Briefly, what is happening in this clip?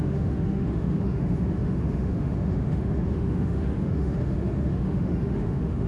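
Cabin noise of an Airbus A330-300 at takeoff thrust, its Rolls-Royce Trent 700 engines heard from a window seat over the wing as the aircraft rotates and climbs away: a loud, steady, low-pitched rush.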